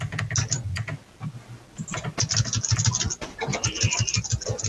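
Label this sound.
computer keyboard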